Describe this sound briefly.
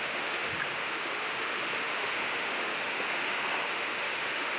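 Steady rush of sea surf, an even hiss without distinct swells of separate waves, with a couple of faint ticks.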